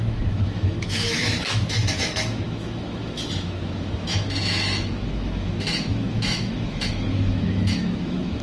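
Steel nail nipper snipping and clicking at the edge of an ingrown big toenail, a series of short, sharp, irregularly spaced snips, over a steady low hum.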